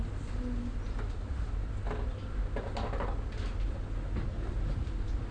cologne, herzogstrasse, sex shop
kunden im sex shop, nachmittags, gedämpfte aber amüsierte unterhaltungen, im hintergrund o-töne aus einem film (non sex)
soundmap nrw:
social ambiences/ listen to the people - in & outdoor nearfield recordings
3 August 2008